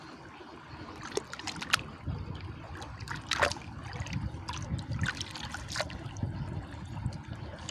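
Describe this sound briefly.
Hands sloshing and trickling in shallow water while feeling for kupang clams, with scattered sharp clicks of the clam shells knocking together as they are picked up and dropped into a plastic basket.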